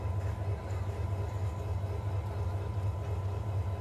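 Diesel-electric locomotive idling: a steady, unbroken low engine drone with a faint thin whine above it.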